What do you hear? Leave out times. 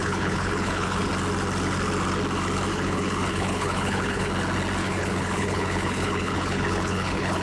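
Farm tractor engine running steadily under load while pulling a hay rake, heard up close from the operator's seat: a loud, even drone that holds the same speed throughout.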